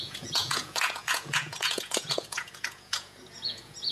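Paper being handled and folded close to a handheld microphone: a quick, irregular run of sharp crackles and clicks that stops a little past three seconds in. A few faint short high chirps come near the start and the end.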